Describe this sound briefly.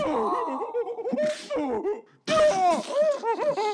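A man's voice doing a character laugh: several bursts of quick ha-ha syllables.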